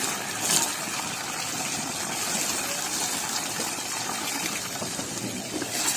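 Water running and splashing steadily over an elephant being bathed, with one brief louder splash about half a second in.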